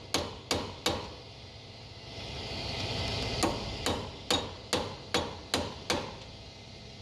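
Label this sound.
hammer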